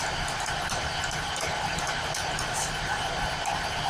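Computer mouse buttons clicking quietly and irregularly, several clicks a second, over a faint steady hiss and hum.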